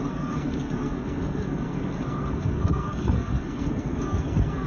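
A vehicle's reversing alarm beeping about twice a second over a steady low engine rumble. A few knocks about three seconds in and again near the end.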